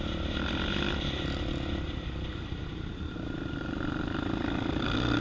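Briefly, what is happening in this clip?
On-board sound of a single-cylinder four-stroke trail motorcycle being ridden, its engine rising and falling in pitch as it revs up and eases off through the gears, with wind rush over the helmet microphone.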